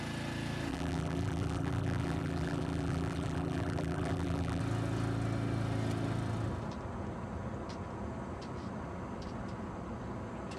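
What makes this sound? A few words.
outboard motor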